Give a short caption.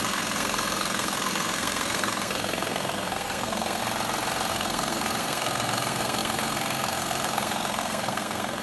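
Honda 3.5 L VTEC V6 engine running steadily with a rattle from the timing belt end. The rattle is most likely a failed timing belt tensioner letting the belt run slack and flop around.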